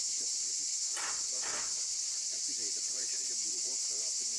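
A steady, high-pitched chorus of summer insects, with faint voices underneath and a couple of light knocks about a second in.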